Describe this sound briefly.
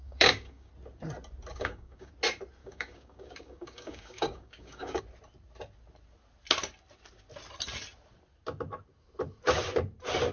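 Scattered sharp clicks and knocks of hand tools working at the screws of a van's front grille.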